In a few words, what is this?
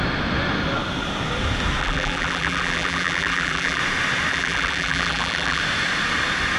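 river rapids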